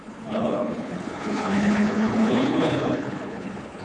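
A man's voice lecturing in a large hall. Under it, a rush of noise swells and fades in the middle.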